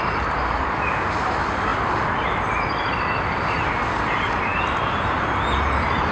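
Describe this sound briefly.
Birds chirping: many short, high calls scattered throughout over a steady background hiss.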